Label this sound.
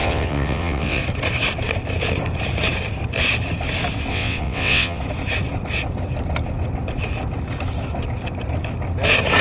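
boat motor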